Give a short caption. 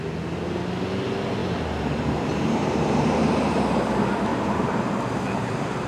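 A road vehicle passing.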